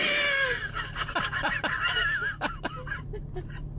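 A man and a woman laughing inside a car: a loud laugh falling in pitch at first, trailing off into scattered chuckles, over a low steady cabin hum.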